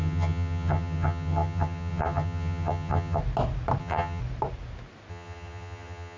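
Foamy slime being stirred with a silicone spatula in a glass bowl: about a dozen sharp, irregular clicks and pops, over a low steady hum that cuts off about four and a half seconds in.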